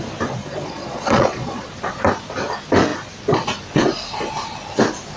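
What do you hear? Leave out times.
Irregular light clicks, taps and small splashes as water is scooped a capful at a time from a glass bowl and poured into a small glass jar.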